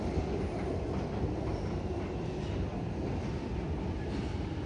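Steady low rumble of a moving Underground station escalator, its step chain and machinery running.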